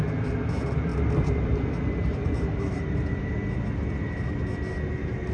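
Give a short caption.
Engine idling steadily, a low rumble with a faint whine that drifts in pitch.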